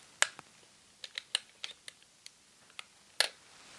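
Small, sharp clicks and taps of a reusable tonometer head being handled and seated in the holder of a Perkins hand-held applanation tonometer. There are about ten, scattered irregularly, with the sharpest one near the end.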